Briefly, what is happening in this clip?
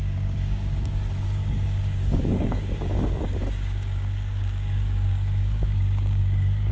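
Suzuki GSX-R750 inline-four engine idling steadily.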